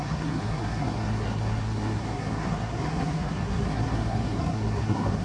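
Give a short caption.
Kubota M59 backhoe's four-cylinder diesel engine running steadily while the backhoe digs gravel.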